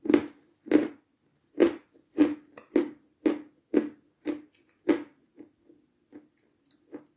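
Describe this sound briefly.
Close-up crunching and chewing of hard, dry meringue.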